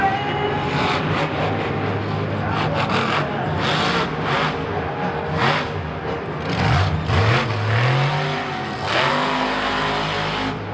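Monster truck's supercharged V8 engine revving hard during a freestyle run, the pitch climbing in repeated revs about seven seconds in.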